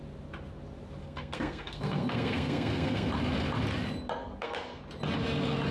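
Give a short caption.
Electric pastry dough sheeter running.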